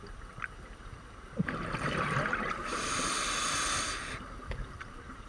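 Scuba diver breathing through a regulator, picked up underwater by the camera: a loud rush of bubbling and hiss starting about one and a half seconds in and lasting about three seconds, then fading back to a faint underwater background.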